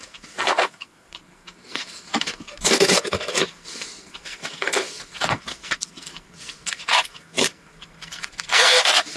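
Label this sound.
cordless drill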